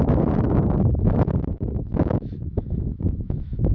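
Wind buffeting the camera microphone: a loud, uneven rumble with hiss that dips briefly about two seconds in.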